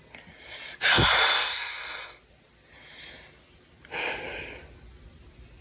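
A boy sighing heavily close to the microphone about half a second in, with a puff of air hitting the mic, then a softer breath out a few seconds later.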